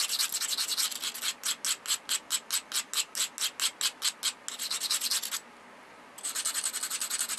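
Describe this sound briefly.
Edge of an obsidian slab being ground heavily with an abrader.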